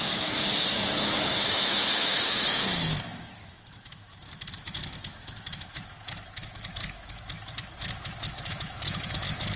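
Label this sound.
tractor engine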